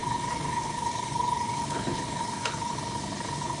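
Sparmax Power X high-pressure airbrush compressor running steadily with an even high-pitched hum over a motor drone, with a couple of faint clicks.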